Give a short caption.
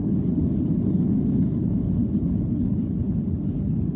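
Jet airliner cabin noise during takeoff.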